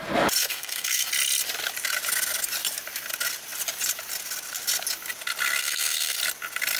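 A hand blade cutting through balsa wood, severing the wing's leading edge, ribs and trailing edge to free the aileron: a rough, scratchy rasping in uneven strokes with small clicks.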